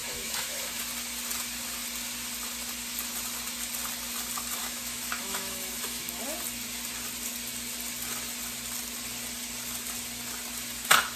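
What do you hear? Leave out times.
Food sizzling steadily in a frying pan.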